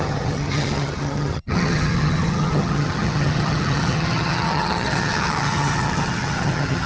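Steady background rumble with wind buffeting the microphone. It breaks off in a sharp cut about one and a half seconds in and comes back louder.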